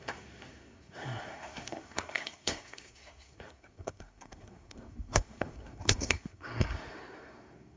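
Paper rustling and a few sharp knocks as a paperback book and a spiral notebook are shuffled, closed and set down on a desk, with more handling bumps and rustling near the end.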